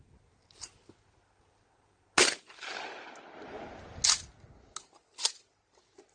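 A Remington 870 pump-action shotgun fires once about two seconds in, and the report echoes for over a second. A few sharper, quieter clacks follow.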